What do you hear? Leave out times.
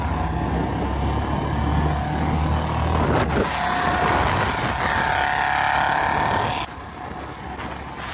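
Royal Enfield Bullet single-cylinder motorcycles with loud exhausts accelerating hard in a race, the engine note stepping up and down as they pull through the gears.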